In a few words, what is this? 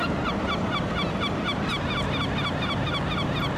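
siren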